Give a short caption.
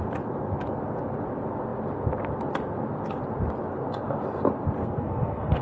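Close-miked chewing of roast chicken and rice, with scattered short wet clicks and smacks of the mouth.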